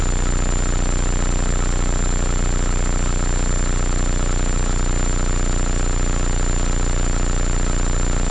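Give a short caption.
Hummingbird helicopter in level cruise flight: a steady drone of engine and rotors with a thin high whine above it.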